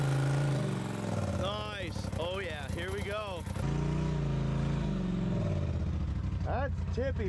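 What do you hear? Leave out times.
Polaris RZR Turbo side-by-side engine revving up and falling back again and again as it crawls slowly up rock ledges, with voices in between.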